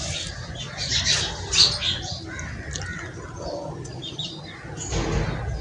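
Birds calling in the background, with short high chirps and squawks about a half to one and a half seconds in and a few more later. A brief muffled rustle comes about four and a half seconds in.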